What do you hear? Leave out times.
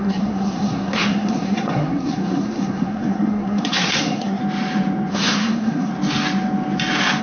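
Panko breadcrumbs rustle and crunch as hands press them onto egg-dipped pork rolls in a ceramic dish. Wooden chopsticks clack against the dish and bowl.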